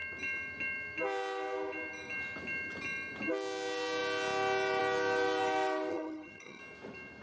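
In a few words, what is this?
train horn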